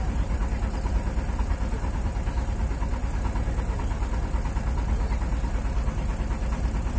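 Wooden river boat's engine running steadily while under way, a deep unbroken drone.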